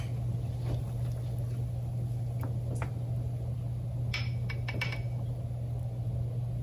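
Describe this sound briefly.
A spoon clinking against the side of a pot of boiling chicken soup as it is stirred and skimmed, about ten short clinks spread through, over the steady low rumble of the pot on the boil.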